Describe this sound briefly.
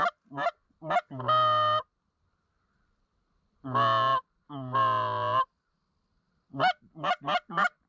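A hunter's handheld goose call imitating Canada geese, blown in runs of quick clucks and honks.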